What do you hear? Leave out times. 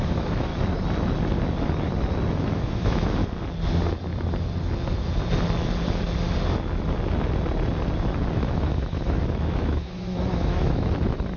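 Multirotor drone's electric motors and propellers running steadily, a constant whine heard from its onboard camera, with wind rushing over the microphone.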